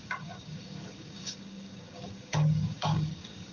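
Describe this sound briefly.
A spatula knocking and scraping against a non-stick wok as vegetables are stir-fried: a few light clicks.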